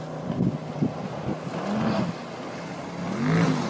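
Speedboat motor revving as the boat swings past close by, its pitch rising and falling twice. Two sharp bangs about half a second and a second in are the loudest sounds.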